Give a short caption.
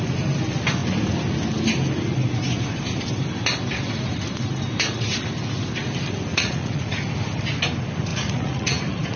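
Egg roll frying on a flat griddle with a steady sizzle.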